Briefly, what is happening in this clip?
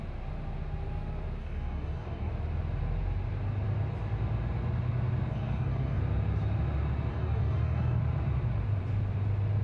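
Volvo B9TL double-decker bus driving, heard from inside the lower deck: its six-cylinder diesel engine and Voith automatic gearbox running under load.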